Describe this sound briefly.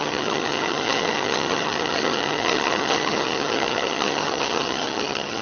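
New York City subway train of stainless-steel cars pulling out of the station and picking up speed.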